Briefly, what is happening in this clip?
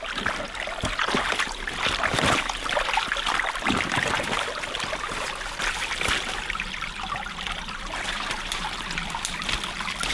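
Shallow water trickling and splashing over a muddy bank into a pond.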